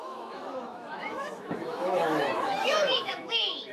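Crowd chatter: several voices talking over one another in a room full of people.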